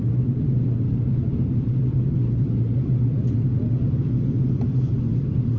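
Cabin noise inside an Airbus A330-900neo in flight: a steady low drone from its Rolls-Royce Trent 7000 engines and the airflow over the fuselage.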